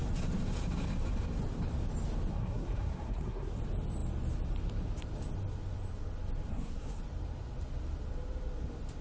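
Steady low rumble of a moving bus heard from inside the cabin: engine and road noise, with faint high squeaks a few seconds in.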